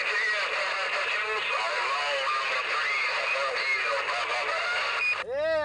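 A man's voice received over a CB radio's speaker on a weak, noisy signal, half buried in steady static hiss. The transmission cuts off suddenly about five and a half seconds in, and a much clearer voice takes over.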